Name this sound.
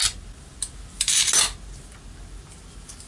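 power drill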